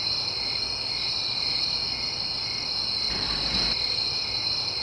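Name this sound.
cricket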